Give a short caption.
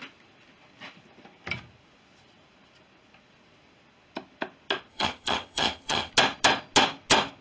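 Metal tool clinks and knocks while a motorcycle brake backplate is dismantled with a spanner.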